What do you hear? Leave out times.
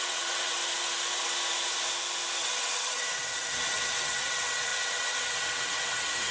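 The router spindle of a home-built CNC machine runs with a steady high-speed whine while its bit carves grooves in an architrave block.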